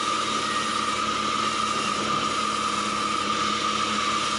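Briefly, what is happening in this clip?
Sawmill band saw running steadily with a constant high whine, its blade cutting through acacia logs and slabs.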